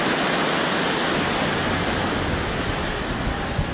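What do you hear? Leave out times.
Sea surf washing at the mouth of a sea cave: a steady rushing noise, with a low drone underneath that shifts in pitch a few times.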